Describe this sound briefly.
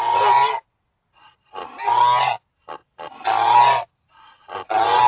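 A goose honking.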